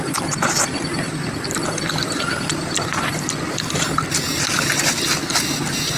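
Close-up eating sounds of someone eating curry and rice with the hand: wet lip-smacking and chewing clicks, one sharp smack about a third of a second in and lighter ones scattered throughout, over a steady low background noise.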